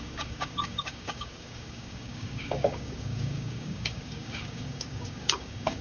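A scatter of short, sharp clicks and taps, loudest about three and a half and five seconds in, over a low steady hum.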